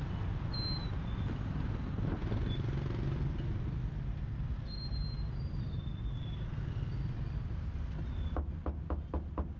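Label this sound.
cleaver chopping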